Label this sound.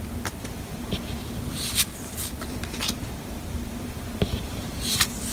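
cards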